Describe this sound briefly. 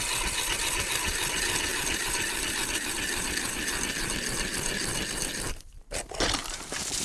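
Hand-cranked ice auger drilling a hole through river ice.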